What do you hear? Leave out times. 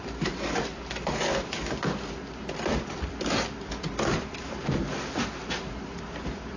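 A large cardboard shipping box being handled and opened: scattered knocks, taps and clicks against the cardboard, with bursts of cardboard and plastic wrap rustling later on.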